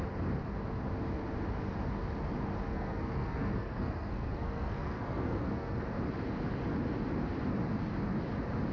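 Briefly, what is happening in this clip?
Single-cylinder engine of a Linhai 500 ATV running at road speed, with wind noise over the helmet microphone.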